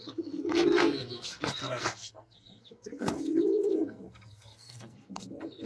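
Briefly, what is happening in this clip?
Domestic fancy pigeons cooing.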